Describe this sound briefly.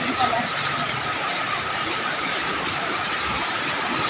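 Steady wash of a flowing river.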